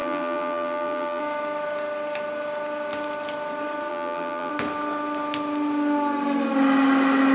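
Hydraulic press motor and pump humming steadily with a whine while the ram squeezes a mannequin head. Near the end the pitch drops slightly and a loud hiss joins in as the head is pressed flat, then both cut off suddenly.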